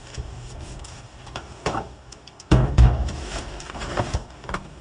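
Dell Latitude D610 laptop being handled and flipped over on a hard countertop: scattered light clicks and knocks, with a louder thump about three seconds in.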